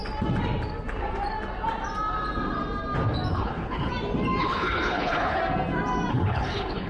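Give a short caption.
A basketball is dribbled on a hardwood gym floor during play, the bounces echoing in the large hall, with voices calling out over it.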